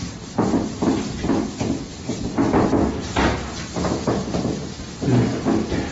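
A whiteboard being wiped clean of marker writing, heard as quick back-and-forth rubbing strokes at about two or three a second.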